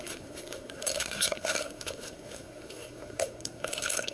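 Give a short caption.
Homemade slime mixed with clear floral beads and Orbeez being squeezed and kneaded by hand, giving irregular crunching and crackling clicks with short quiet gaps between.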